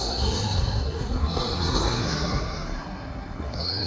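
Sounds of a basketball game on a wooden gym floor: several high sneaker squeaks, some shifting in pitch, over a low rumble, echoing in a large hall.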